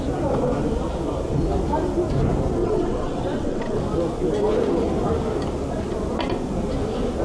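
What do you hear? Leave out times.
Indistinct crowd chatter throughout.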